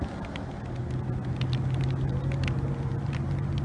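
A motor vehicle's engine running with a steady low hum that comes in about a second in, over a low rumble and a few faint clicks.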